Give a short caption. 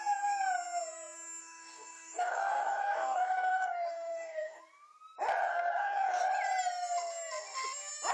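A small pinscher howling.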